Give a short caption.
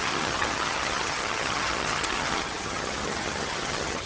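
Grated onion frying in hot oil in a large wok, sizzling steadily, with a few faint ticks. The sizzle drops in loudness a few times.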